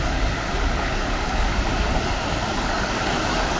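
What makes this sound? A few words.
sea waves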